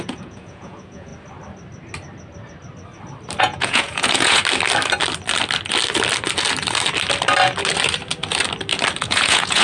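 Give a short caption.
Foil-lined plastic Chupa Chups lollipop wrappers crinkling as they are handled and opened.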